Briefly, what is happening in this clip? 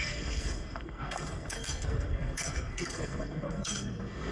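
Steel longsword blades clashing in free sparring: about eight sharp metallic clinks, irregularly spaced, as the blades strike and bind.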